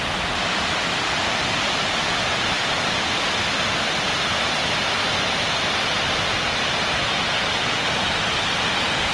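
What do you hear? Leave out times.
Steady rushing roar of the Palouse River's waterfall and rapids below the canyon rim, an even, unchanging noise.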